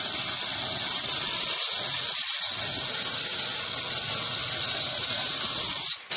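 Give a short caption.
Handheld electric stone cutter with a diamond blade running steadily as it cuts a wet granite slab, giving a high hissing whine.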